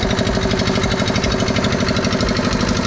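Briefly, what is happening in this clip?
Small engine of a cable-pulling winch running steadily.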